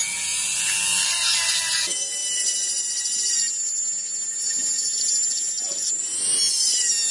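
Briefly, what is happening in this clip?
Hand-held rotary tool with a sanding drum grinding rust off a small metal sword-guard piece: a high motor whine over gritty abrasion.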